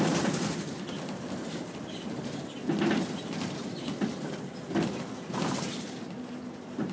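Inside a moving route bus: a steady engine and road drone, broken by several short loud rattles and knocks from the cabin, the loudest right at the start.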